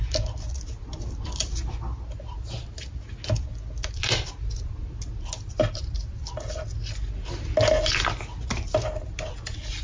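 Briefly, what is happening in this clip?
Hands peeling small foam adhesive dots off their backing sheet and pressing them onto a die-cut paper heart: scattered small clicks and crackles of paper and backing, a few sharper ones among them, over a faint low hum.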